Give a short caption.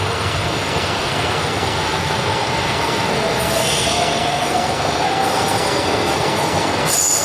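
São Paulo Metro trains at an underground platform: a train pulls out with its traction motors whining upward in pitch.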